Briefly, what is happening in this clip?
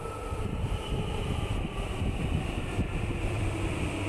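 Subway train approaching through the tunnel into the station: a rumble that grows steadily louder.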